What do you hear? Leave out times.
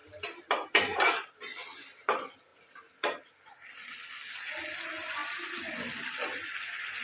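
Chopped onions tipped into hot oil in a steel kadhai, frying with a steady sizzle.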